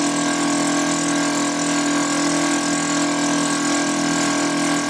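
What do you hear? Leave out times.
Outrigger fishing boat's engine running steadily under way, a constant hum that holds the same pitch throughout.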